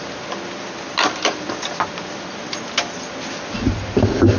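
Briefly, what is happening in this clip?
Handling noise from a plastic blender jar and a large plastic syringe: a few sharp clicks and knocks while oil is poured into the syringe.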